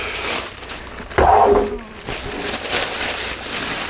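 Plastic bag rustling as a Sylvania SP770 boombox speaker is handled and tipped on a wooden table, with one sharp thump of the speaker's cabinet about one and a half seconds in.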